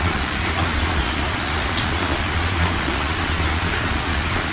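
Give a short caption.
Steady, dense hiss of rain with a low rumble underneath.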